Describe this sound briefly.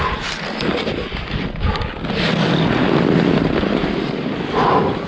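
Skis hissing and scraping through fresh snow, with a few sharp clicks and wind on the microphone.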